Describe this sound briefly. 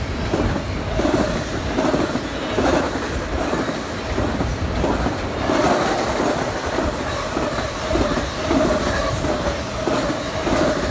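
Intermodal freight train of container well cars and trailer flatcars passing close by, its wheels clicking in a quick, steady rhythm over the rail joints above a continuous rumble. A steady high ringing tone runs through the passing.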